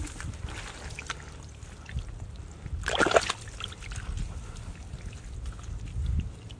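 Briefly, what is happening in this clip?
Hands sloshing and squelching through shallow muddy water and wet grass, groping in the mud for catfish.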